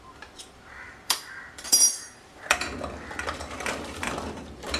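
Pieces of ash gourd and other cut vegetables dropped into an empty stainless steel pressure cooker: a few sharp clinks on the metal bottom in the first two seconds, one of them ringing, then from about three seconds in a longer clatter as a bowlful is tipped in.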